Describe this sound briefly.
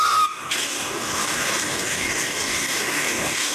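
Corpet-Louvet 0-4-0 steam locomotive under way, heard from the footplate: steady steam hiss and running noise with faint regular clicks.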